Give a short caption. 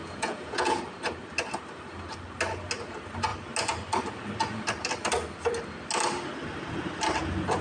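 Small spanner and cable lugs clicking against the battery terminal bolts of a hybrid inverter as the battery cables are fastened: irregular light clicks and clinks.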